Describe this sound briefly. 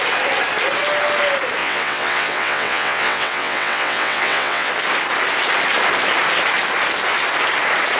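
Audience applauding steadily.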